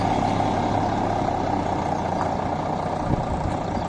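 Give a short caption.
Single-deck bus's diesel engine running steadily, with four short hisses of air from its air brakes.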